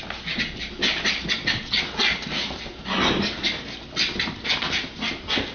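Papillon dog panting in quick, irregular breaths and huffs.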